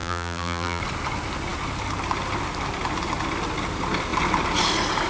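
Horse hooves clopping on the road over the steady rattling rumble of horse-drawn carriage wheels, with a brief hiss about four and a half seconds in.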